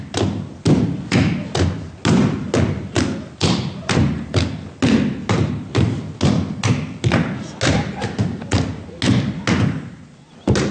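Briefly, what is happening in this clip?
Heavy percussive thuds ringing in a hall.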